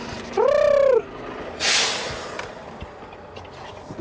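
A man's drawn-out vocal call, rising then falling in pitch, about half a second in, followed by a brief hiss-like rush of noise around two seconds in.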